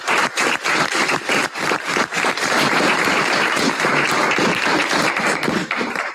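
Small audience applauding, a steady patter of hand claps that stops fairly abruptly near the end.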